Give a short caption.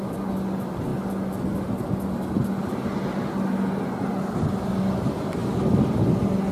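Alstom Comeng electric suburban train approaching and pulling into the platform, growing steadily louder over a low steady hum.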